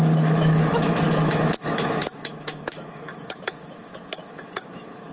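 An engine runs steadily, then stops abruptly about two seconds in. Scattered light metallic clicks from a steel rod on the truck wheel hub remain.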